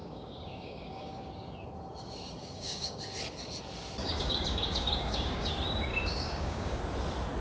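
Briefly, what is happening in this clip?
Small wild birds chirping and calling over a steady outdoor hiss.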